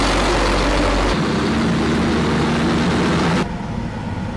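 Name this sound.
truck engine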